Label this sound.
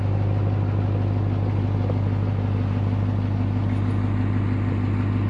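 truck engine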